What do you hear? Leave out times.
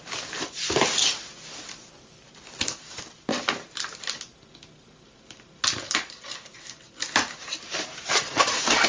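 Packing tape being ripped off a cardboard shipping box in irregular long tearing pulls, with cardboard flaps scraping and crumpled newspaper packing rustling between them.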